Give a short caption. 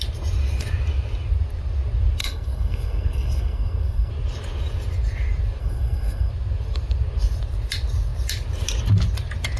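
Scattered sharp metallic clicks and light taps as the steel parts of a Grayman SATU folding knife and a small screwdriver are handled during reassembly, over a steady low hum.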